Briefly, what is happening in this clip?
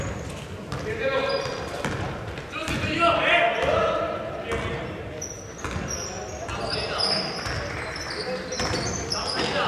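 Basketball dribbled and bouncing on an indoor court during play, with repeated knocks, under the shouts of players and spectators, all echoing in a large sports hall.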